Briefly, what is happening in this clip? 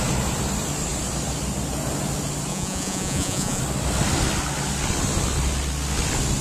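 A 7000 PSI gas pressure washer's jet blasting paint off a metal wall: a loud, steady hiss over the running engine.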